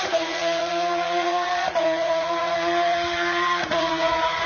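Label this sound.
motorcycle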